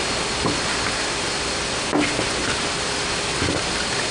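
Picture cubes being rolled over by hand to a new face, giving a few soft clacks as the blocks knock against each other. A small knock comes early, the sharpest about halfway, and a short cluster near the end.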